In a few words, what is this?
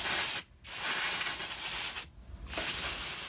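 air blow gun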